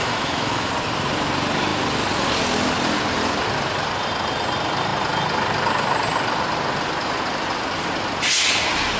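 City street traffic with a steady background rumble and two short hisses of a heavy vehicle's air brakes, one at the start and the louder one about eight and a half seconds in.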